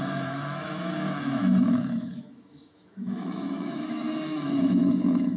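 African buffalo calling: two long, low calls, each swelling louder toward its end, with a short pause between them about two seconds in.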